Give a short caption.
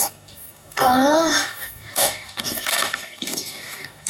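Handling noise as a phone and a gooseneck desk lamp are moved about: a string of separate sharp clicks and knocks.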